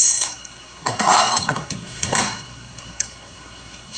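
A spoon scraping and knocking against a small plastic tub and the food processor bowl while tomato purée is scooped out: a few soft scrapes and taps, about one and two and a half seconds in.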